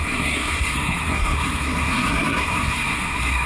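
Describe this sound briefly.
Dirt bike engine revving up and falling back in a series of short bursts, with lower-revving stretches in between.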